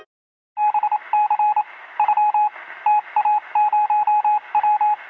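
Morse code beeps: a single tone keyed in short and long pulses over a hiss of radio static, starting about half a second in.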